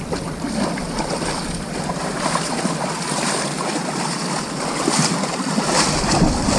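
Water splashing and sloshing against a boat's hull as a hooked sailfish thrashes alongside while held by the bill, with wind on the microphone. The splashing grows busier in the second half.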